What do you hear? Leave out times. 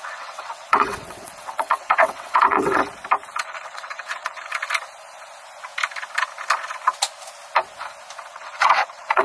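Sped-up time-lapse audio of a metal roof crossbar being fitted to roof rails: fast, chirpy, irregular clicks, rattles and scrapes of hands working the bars and bolts, with a few louder knocks.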